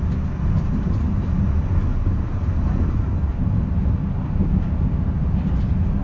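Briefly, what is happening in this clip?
Passenger train running along the track, heard from inside the coach as a steady low rumble.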